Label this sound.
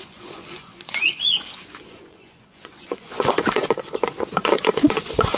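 rustling leaves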